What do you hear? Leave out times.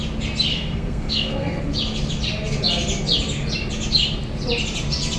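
Steady low hum of a car driving at motorway speed.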